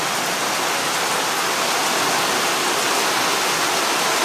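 Heavy storm rain pouring down steadily, an even hiss with no break.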